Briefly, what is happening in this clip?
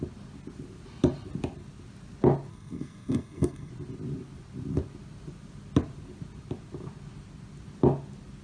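Steel toggle clamp worked by hand: sharp metal clicks and clacks from its handle and linkage as the clamp is cycled.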